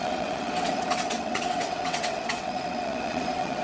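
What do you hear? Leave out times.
London Underground S Stock train passing along the track, with a steady whine that sinks slightly in pitch and rapid clicks of the wheels over rail joints.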